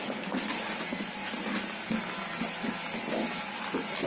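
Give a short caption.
Cardboard gift box and its packing being handled: scattered rustles and light knocks as bottles are packed, bubble wrap is laid over them and the lid is closed, over a steady mechanical hum.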